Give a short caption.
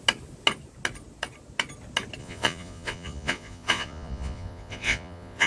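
Hammer and chisel tapping at brick joints, raking out soft, crumbling mortar.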